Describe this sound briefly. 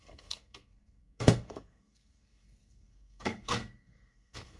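Plastic parts of a partly stripped inkjet printer knocking and clattering against the chassis and worktable as they are handled.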